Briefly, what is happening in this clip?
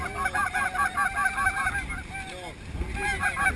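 Snow geese calling.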